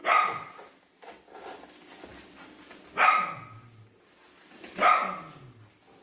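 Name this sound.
dog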